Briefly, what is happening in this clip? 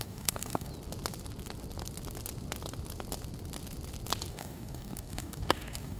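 Wood fire burning quietly: a faint soft crackle with scattered sharp pops from the logs.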